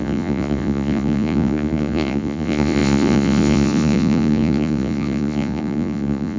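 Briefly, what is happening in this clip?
4-inch scale miniature steam traction engine running along under way, a steady mechanical running sound.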